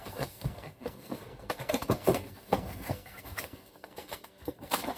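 A box and its packaging being opened and handled by hand: a busy run of irregular rustles, scrapes and clicks.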